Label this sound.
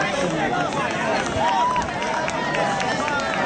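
crowd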